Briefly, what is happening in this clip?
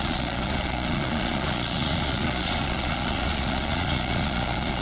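Eurocopter EC135 helicopter running on the ground with its rotor turning: a steady turbine whine over the beat of the main rotor.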